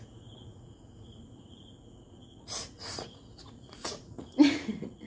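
A young child's short breathy puffs and sniffs at her mouth, about half a dozen scattered through, the loudest about four and a half seconds in with a brief low vocal grunt.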